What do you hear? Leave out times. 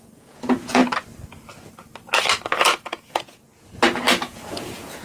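Ink pads and craft tools being handled and set down on a desk: irregular clusters of sharp plastic clicks and knocks.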